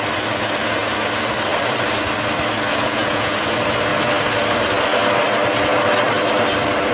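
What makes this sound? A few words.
tractor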